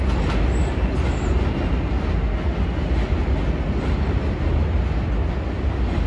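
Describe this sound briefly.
New York City Subway L train coming closer and running by.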